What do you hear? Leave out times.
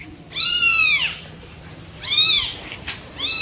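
Kitten mewing repeatedly while its mother carries it in her mouth.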